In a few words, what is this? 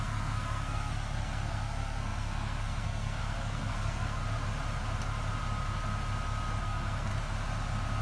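bus engine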